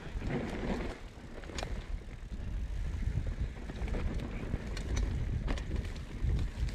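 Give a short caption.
Orange P7 steel hardtail mountain bike ridden fast down a rough dirt trail: a continuous heavy rumble of tyres over dirt and roots, broken by frequent sharp clicks and rattles from the bike over bumps.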